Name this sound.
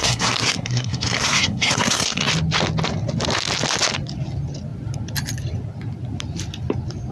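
handling noise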